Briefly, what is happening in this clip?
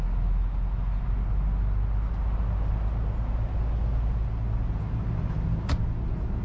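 Cab interior of a MAN TGX lorry: the diesel engine runs with a steady low drone under road and cab noise as the truck creeps along in slow traffic.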